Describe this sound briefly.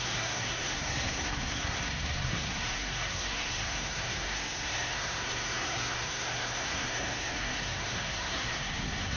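Large radio-controlled EC135 scale model helicopter in flight, heard from a camera mounted on its body.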